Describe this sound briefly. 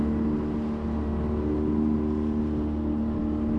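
Yamaha outboard motor running steadily at cruising speed, a loud even engine drone.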